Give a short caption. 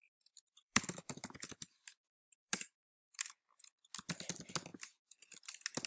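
Typing on a computer keyboard: quick runs of key clicks in short bursts with pauses between, as words are entered into a form.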